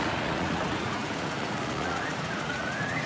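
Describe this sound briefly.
Cars driving past at low speed.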